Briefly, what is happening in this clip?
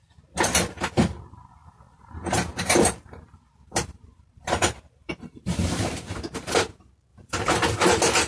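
Socket wrench with an extension bar working a BMX front-wheel axle nut: short bursts of metal tool noise, scraping and rattling, with pauses between.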